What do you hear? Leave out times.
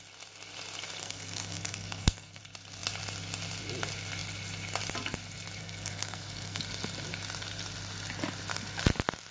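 Chopped onion, garlic and ginger sautéing in hot oil in a stainless steel pot: a steady sizzle, with a spatula stirring and now and then clinking sharply against the pot. A steady low hum runs underneath.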